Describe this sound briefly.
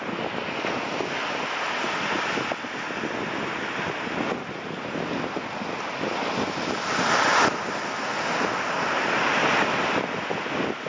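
Surf washing on the beach with wind on the microphone, over the quick scratching of a dog's front paws digging in sand.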